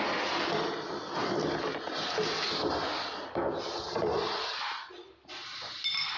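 Cardboard packaging of a new electric paddle mixer being handled: flaps rustling, packing pieces scraping and knocking as they are lifted out of the box. Near the end, two sharp metallic clinks with a short ring.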